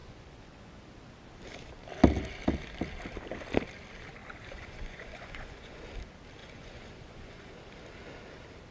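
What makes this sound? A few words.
kayak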